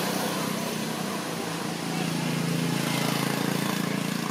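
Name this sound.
engine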